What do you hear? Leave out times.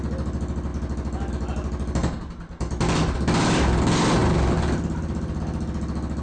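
Riding-mower engine running with its muffler off on its first start after a rebuild, idling steadily and revved up briefly several times.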